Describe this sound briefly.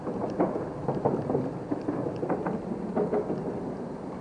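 Rumbling, rustling handling noise right at the camera microphone, with irregular clicks and knocks, as hands and sleeve brush against it while working a spinning reel and rod.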